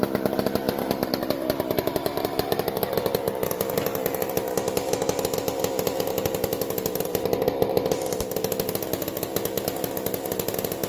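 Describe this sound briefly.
McCulloch CP125 single-cylinder two-stroke chainsaw engine running with no bar or chain fitted, its carburettor's idle circuit freshly cleaned out so it keeps running on its own.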